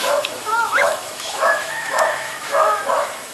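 A dog barking repeatedly, short barks coming several times, some in quick pairs.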